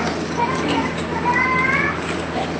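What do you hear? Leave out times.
Metal ladle knocking against a steel pan on a wood-fired clay stove.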